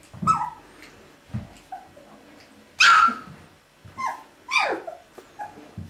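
Two-and-a-half-week-old Drentsche Patrijshond puppies giving a string of short, high yips and squeals, several falling in pitch. The loudest yelp comes about three seconds in.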